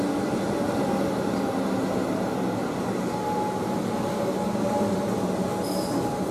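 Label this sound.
electric train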